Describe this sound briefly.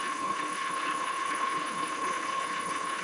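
Wood lathe running with a steady high whine as a turning gouge cuts the spinning wooden lamp column.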